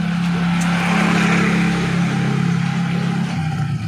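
A motor's steady low hum, with a rushing noise that swells through the middle and fades; the hum drops a little in pitch near the end.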